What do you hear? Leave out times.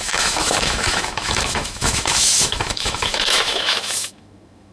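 Close-up rustling and crinkling of paper and a soft guitar gig bag as hands rummage in the bag and handle a folded paper note and a bundle of banknotes.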